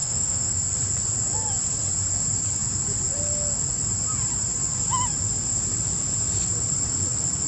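Steady high-pitched drone of insects in chorus, with a low rumble underneath and a few short, faint chirps.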